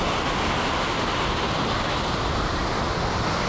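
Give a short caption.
Steady wash of ocean surf breaking and running up the beach, with wind on the microphone.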